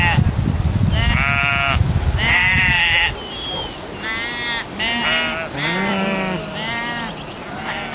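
A flock of sheep bleating, many short calls from different animals one after another and sometimes overlapping. For the first three seconds a low rumbling noise sits under the calls and then cuts off suddenly.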